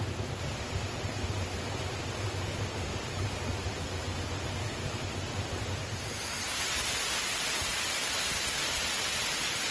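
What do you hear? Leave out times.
Water rushing steadily over a small icy waterfall on a mountain stream.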